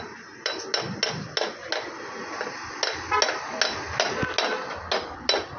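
Repeated sharp strikes of metal on metal, about fourteen at an uneven two to three a second, several with a brief ring, starting under half a second in.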